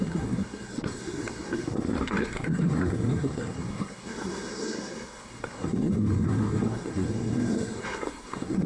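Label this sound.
scuba regulator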